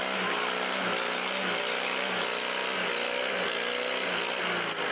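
Modified garden tractor's engine running hard under full load while pulling a weight-transfer sled, its pitch surging up and down about every half second as the load bears down.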